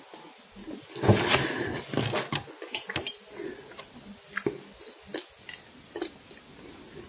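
Close-up chewing and biting of vermicelli rice pilaf, loudest about a second in, with a metal fork clicking now and then against the plate and teeth.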